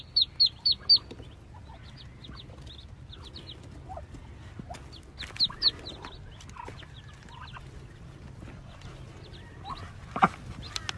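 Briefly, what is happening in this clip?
Ducklings peeping.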